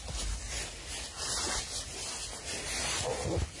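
Scratchy rubbing and rustling of a nylon puffer jacket brushing right against the camera's microphone, uneven and coming in waves, with a sharp scrape just before the end.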